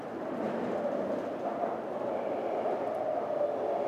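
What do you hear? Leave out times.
Taipei Metro train running through a tunnel: steady running noise with a whine that slowly falls in pitch.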